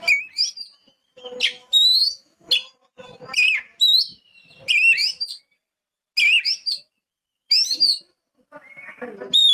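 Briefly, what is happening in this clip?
Oriental magpie-robin (kacer) singing.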